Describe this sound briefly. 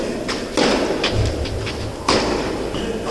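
Tennis ball being struck by rackets and bouncing during a point on an indoor court.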